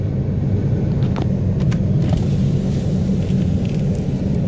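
Steady low rumble inside a car's cabin as the car sits in stopped traffic.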